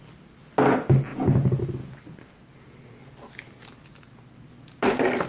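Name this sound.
plastic bag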